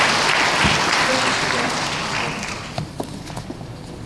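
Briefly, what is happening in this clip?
A congregation applauding.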